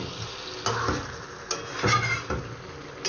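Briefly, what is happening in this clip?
Chicken curry sizzling steadily in a metal kadai.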